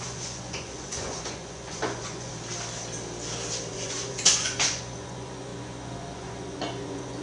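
Scattered clinks and knocks of a glass liquor bottle and blender jar being handled and the bottle cap worked open, the loudest pair about four to four and a half seconds in, over a steady low hum.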